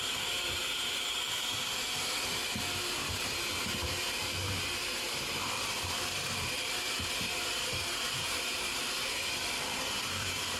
Sound effects > Objects / House appliances
FOODCook-Samsung Galaxy Smartphone Electric Mixer, Mixing Something Liquidy, Mushy on a Pot Nicholas Judy TDC
A mixer mixing something liquidy or mushy (i.e. Mashed Potatoes).
liquidy, mashed-potatoes, mix, mixer, mushy, Phone-recording